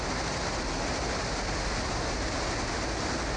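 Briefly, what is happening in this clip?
Slipstream wind rushing over a camera mounted under the wing of a Maule M5-180C in flight: a loud, steady rushing noise with heavy low buffeting.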